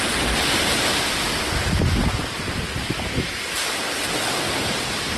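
Ocean surf breaking and washing up onto a pebble beach, with wind buffeting the microphone in low gusts, the strongest about one and a half seconds in and another near the end.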